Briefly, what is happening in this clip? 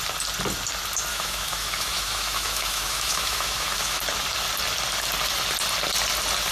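Tuna kebab patties shallow-frying in hot oil in a pan: a steady sizzle with scattered crackles and pops, growing louder as more patties go into the oil.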